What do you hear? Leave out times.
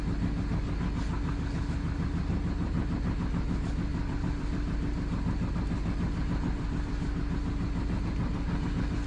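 Fishing boat's engine running steadily under way, with a fast, even throb and a constant hum.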